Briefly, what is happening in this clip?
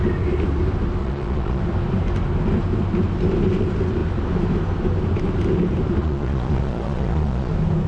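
Steady low rumble of a bicycle rolling over brick paving, picked up by the camera riding on the bike.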